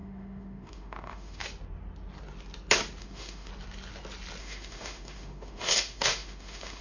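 Crinkling and rustling handling noise, with a sharp crackle about two and a half seconds in and two more around five and a half seconds in.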